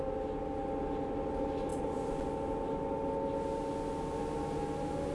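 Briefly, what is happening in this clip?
Inside a 2004 New Flyer D40LF transit bus under way, with its Cummins ISL diesel and ZF Ecomat automatic transmission pulling. A steady drivetrain whine rises slowly in pitch as the bus gathers speed, over a low engine rumble.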